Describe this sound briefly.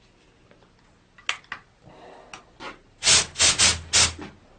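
Gravity-feed spray gun spraying black paint.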